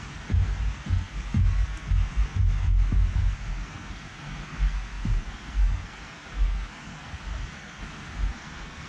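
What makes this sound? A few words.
wind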